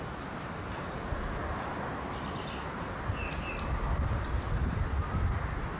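Light wind blowing over grass, with gusts rumbling on the microphone that swell about three and a half seconds in. Faint high chirps and short trills of small birds come through now and then.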